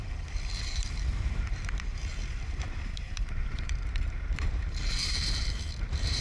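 Wind rumbling on the microphone of a camera on a boat's stern in rough seas, over the rush of the boat's wake, with scattered sharp ticks and two louder hissing rushes near the end.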